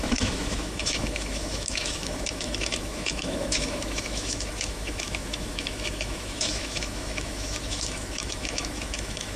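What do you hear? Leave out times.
Ezo squirrel (Hokkaido red squirrel) feeding on a seed tray: a quiet, irregular run of small sharp clicks and crackles as it cracks seeds and shuffles them.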